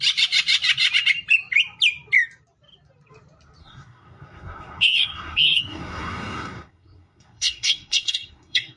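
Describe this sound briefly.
Male cucak ijo (greater green leafbird) singing loudly in rapid runs of varied chirps, quick falling trills and fast clicking notes, broken by short pauses.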